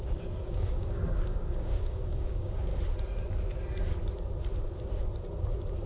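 Wind buffeting the action camera's microphone: a continuous low rumble that flutters rapidly in loudness.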